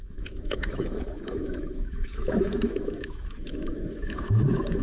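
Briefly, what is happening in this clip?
Sea water splashing against a camera at the surface.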